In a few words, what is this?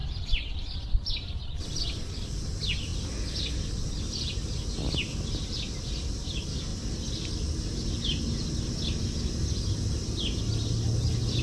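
rooster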